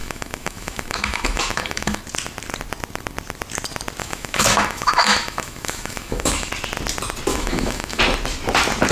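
Light handling noises of small plastic toys: scattered taps, clicks and rustles, with two sharper clicks about halfway through.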